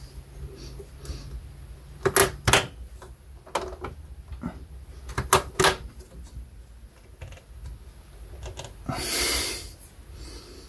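Plastic DIMM slot ejector latches on an HPE ProLiant DL380 Gen9 server motherboard snapping open as two DDR4 registered RAM modules are released. Two pairs of sharp clicks, each pair about a third of a second apart and the pairs about three seconds apart, with fainter ticks between them and a brief soft hiss near the end.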